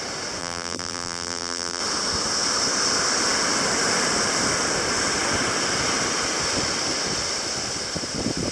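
Surf washing onto a sandy beach, a steady rush that swells in the middle and eases off, with wind buffeting the microphone near the end.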